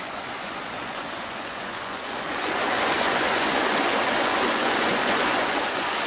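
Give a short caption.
Shallow rocky creek rushing over stones.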